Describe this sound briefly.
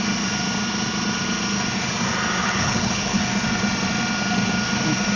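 Electric blender running steadily with a constant motor hum, blending crushed Oreo cookies with cream cheese.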